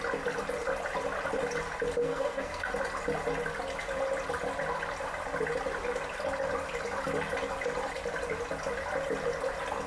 Ottange, France - A singing pipe
In an underground mine, the sound of a singing pipe, water is flowing inside.
27 May 2015, ~21:00